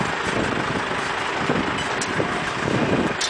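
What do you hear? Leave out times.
Tractor engine running steadily at low speed while pulling a passenger trolley, heard from on board, with a few short clicks.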